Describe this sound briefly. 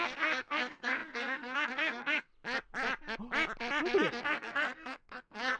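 Domestic ducks quacking rapidly and without let-up, several calls overlapping.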